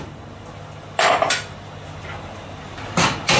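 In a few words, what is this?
hammer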